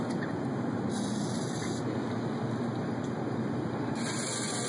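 Homemade servo-driven robotic drink-mixing arm running: a steady hiss throughout, with two short stretches of brighter, higher whirring as the arm moves, about a second in and again near the end.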